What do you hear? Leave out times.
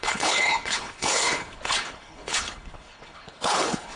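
Gunshots on a steel shooting course, each hit answered by the ring of a struck steel plate target.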